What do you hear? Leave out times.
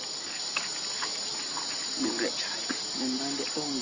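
Steady high-pitched drone of insects chirring without a break, with a few faint short low sounds now and then.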